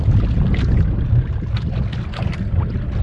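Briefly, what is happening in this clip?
Steady wind rumble on the microphone and sea water moving around a small outrigger fishing boat, with a few short sharp knocks.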